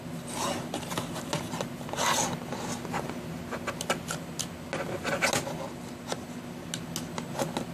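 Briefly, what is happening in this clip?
Tenth Doctor sonic screwdriver replica being handled against a hard surface: parts of plastic and metal rubbing and scraping together, with many sharp clicks and taps.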